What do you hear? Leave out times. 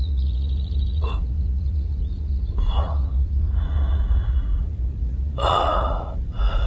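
A man breathing hard in pain.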